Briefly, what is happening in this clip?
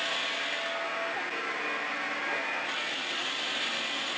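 Small metal lathe running with its chuck spinning a workpiece: a steady motor-and-gear hum with hiss.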